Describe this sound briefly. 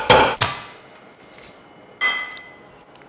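Kitchen food-preparation sounds.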